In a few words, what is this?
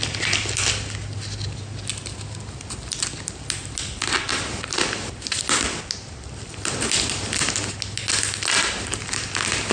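plastic packet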